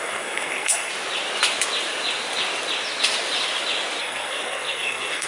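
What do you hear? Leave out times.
Small wood fire crackling.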